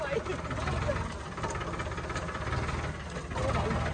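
A farm tractor's diesel engine running steadily under way, a low rumble with fast regular firing pulses. A voice is heard briefly near the start and again near the end.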